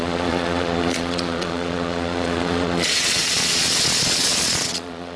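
Cordless electric ratchet running a rear brake caliper bolt in. It runs steadily at first, turns much louder and harsher from about three seconds in, and stops shortly before the end.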